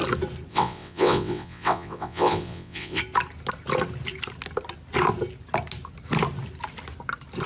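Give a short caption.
Hands pressing and kneading foam-bead slime, a dense run of crackling and crunching as the beads pop and grind.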